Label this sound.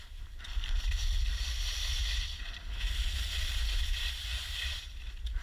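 skis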